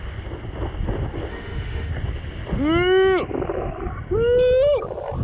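Wind on the microphone and water spraying under a cable-towed wakeboard, with two loud, high yells from a person about two and a half and four and a half seconds in, each rising quickly in pitch and then held.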